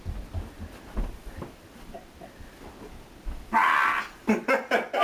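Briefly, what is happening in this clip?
Family voices shouting and laughing in a small room.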